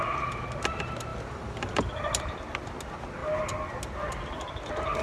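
A few faint, scattered clicks and knocks of hands working a car's side mirror loose from the door.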